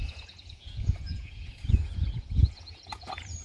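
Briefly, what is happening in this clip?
Small birds chirping and singing, with quick runs of short high notes several times, over low gusts of wind buffeting the microphone.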